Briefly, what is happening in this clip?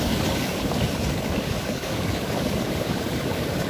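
Surf breaking and washing through the shallows, with wind on the microphone.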